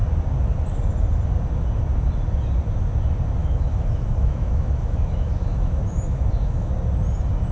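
Outdoor garden ambience: a steady low rumble with a few faint, high, short bird chirps scattered through it.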